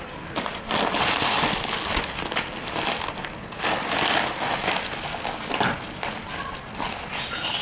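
Bubble-wrap and plastic packaging crinkling and rustling as a taped parcel is handled and pressed, with a couple of sharper clicks partway through.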